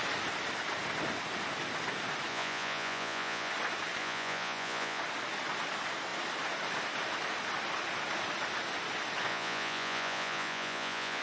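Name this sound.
rain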